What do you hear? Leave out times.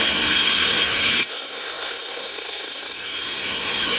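Pneumatic air wrench running in a long series of bursts, driving the jacking studs to push the seal housing off the compressor's air end.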